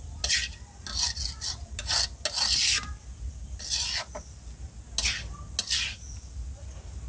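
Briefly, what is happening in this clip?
A spatula scraping through grated coconut and sugar in a kadai as it is stirred on low heat.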